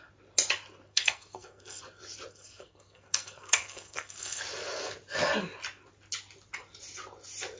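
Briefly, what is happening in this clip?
Close mouth sounds of eating fufu and soup by hand: wet smacking, chewing and finger-licking in quick short clicks.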